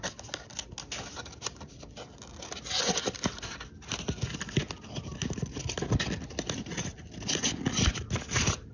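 Paper and thin cardboard rustling and scraping as a printed card is slid against a cardboard sleeve in the hands, with scattered small clicks and taps. It gets busier about three seconds in and again near the end.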